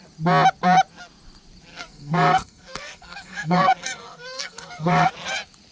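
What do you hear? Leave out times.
Geese honking.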